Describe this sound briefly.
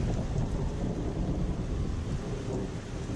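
Thunder over steady rain.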